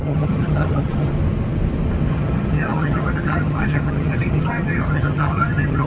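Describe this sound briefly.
Steady low drone inside an Airbus A320 cockpit on the ground, its jet engines running at idle after start. Faint voices come through briefly a few times.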